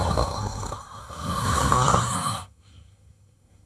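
A person snoring: two drawn-out, rattling snores, the second starting about one and a half seconds in and stopping a little past halfway.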